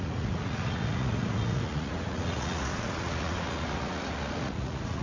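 Road traffic on a wide city boulevard: a steady low engine hum, with a passing vehicle growing louder and fading about halfway through.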